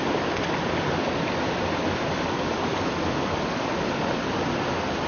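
Mountain headwater stream rushing steadily over rocks and a small cascade.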